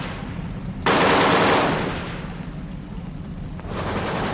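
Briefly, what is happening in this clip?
Machine-gun fire in a 1944 field recording of street fighting.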